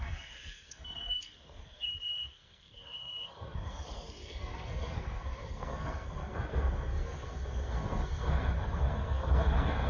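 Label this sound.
wind noise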